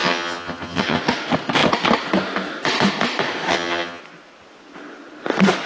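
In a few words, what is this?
clicks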